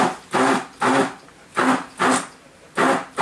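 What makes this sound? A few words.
immersion blender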